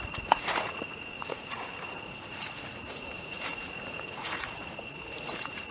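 Slow footsteps over grass and dry leaf litter, a few scattered crunches and snaps, the sharpest about half a second in. Under them runs a steady high chirring of night insects with short repeated chirps.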